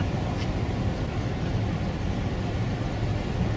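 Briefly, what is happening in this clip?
Steady low rumble of a large container ship's engine as the ship passes on the river, even in level throughout.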